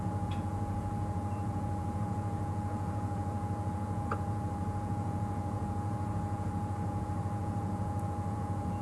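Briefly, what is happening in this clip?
Steady low hum of an idling game-drive vehicle engine, with a constant thin whine over it. A few faint ticks come through now and then.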